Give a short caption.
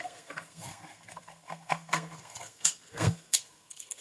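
Screwdriver clicking and scraping against the metal case of a switching power supply as its cover screws are taken out.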